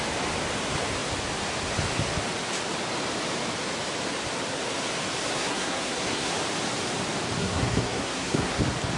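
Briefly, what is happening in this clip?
Ocean surf breaking and washing up the shore: a steady rushing noise.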